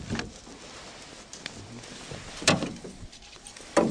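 A few sharp knocks of handling on an inflatable boat and its rod gear, the loudest near the end as a hand grabs a bent trolling rod after a bite.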